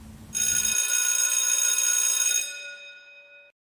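A bell-like ringing tone of several steady high pitches sounding together. It starts about half a second in, holds for about two seconds, then fades out.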